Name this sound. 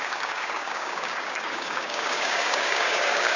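applause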